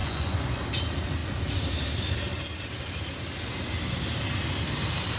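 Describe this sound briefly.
A train rolling past, its steel wheels squealing in high, wavering tones against the rails.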